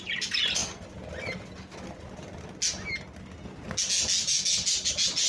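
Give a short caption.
A flock of budgerigars chirping in short high-pitched bursts on and off, with wings flapping as birds flutter about.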